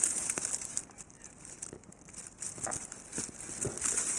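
Dry eucalyptus leaves and thin twigs crinkling and rustling as they are handled and laid over a small, newly lit kindling fire, with a few small clicks.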